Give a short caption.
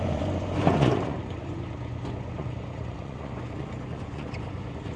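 Compact farm loader's engine running under working load, its revs rising and falling.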